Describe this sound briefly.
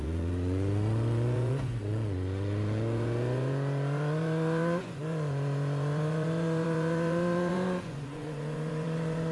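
Motorcycle engine starting abruptly and accelerating through the gears.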